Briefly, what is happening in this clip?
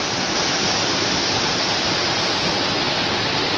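Steady, close rush of a tiered waterfall cascading down rock steps into a pool.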